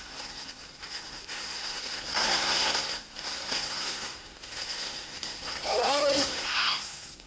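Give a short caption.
Wrapping paper rustling and crinkling as a wrapped gift is opened, in a series of soft bursts.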